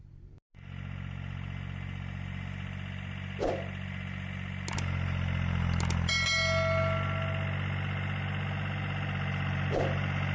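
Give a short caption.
Compact diesel tractor with a rear rotary tiller running as it drives slowly over tilled ground.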